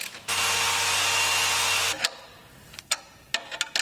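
Ratchet wrench clicking as the clamp on an exhaust tip is tightened. About half a second in, a loud steady motor whine starts, runs for about a second and a half and cuts off suddenly, and the ratchet clicks go on after it.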